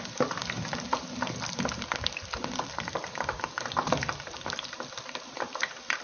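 Spinach pakoras deep-frying in hot oil: a steady sizzle with many quick crackles, as the fritters, browned on both sides, are lifted out with a wire-mesh skimmer.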